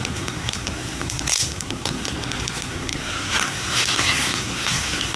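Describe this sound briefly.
Small campfire of dry sticks crackling and popping.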